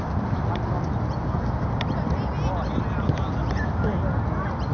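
Ambience of a soccer match: distant voices of players calling near the start over a steady low background noise, with a few short sharp knocks of a football being kicked, the loudest about three seconds in.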